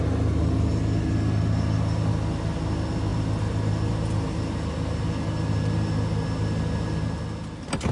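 Cessna 208B Grand Caravan's PT6A turboprop engine and propeller running at low taxi power, heard inside the cabin: a steady low drone with engine tones. It dies down near the end, followed by a couple of sharp clicks.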